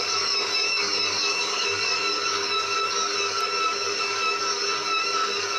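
Electric stand mixer's motor running steadily at a constant pitch as its dough hook kneads atta dough in a stainless-steel bowl.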